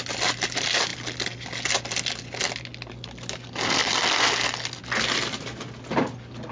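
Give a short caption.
Trading-card pack wrappers (2023 Prizm Draft Picks) being torn open and crinkled by hand, in irregular bursts of crackling.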